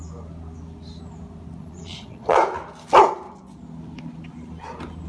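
Young dog barking twice in quick succession, two loud sharp barks under a second apart about two and a half seconds in, aimed at a cat up in a bush.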